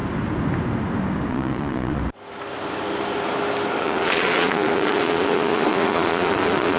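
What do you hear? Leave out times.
Road traffic noise: a steady rumble of passing vehicles.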